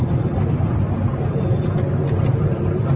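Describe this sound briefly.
A 10¼ inch gauge miniature railway train running, with a steady rumble of its wheels on the rails heard from an open carriage.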